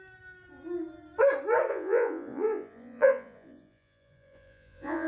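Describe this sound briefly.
German Shepherd howling: long drawn-out howls that slide slowly down in pitch, mixed with bursts of short yips and barks.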